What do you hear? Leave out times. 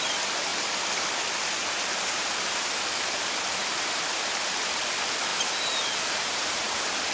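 Shallow river water rushing over rocks in a riffle, a steady even rush.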